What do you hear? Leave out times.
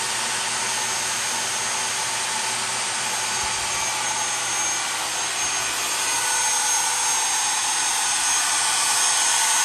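DeWalt trim router on a homemade gantry CNC machine spinning at high speed with a steady high whine, its bit engraving the outline of an instrument panel cutout into a test sheet.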